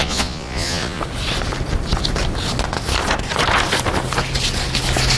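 Sheets of paper being handled and swapped, with irregular rustles and light knocks and a knock right at the start.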